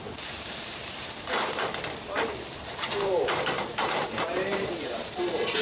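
Diced scallops sautéing in a small steel frying pan over a gas burner, sizzling steadily while a spatula stirs them around the pan. The sizzle gets louder about half a second in.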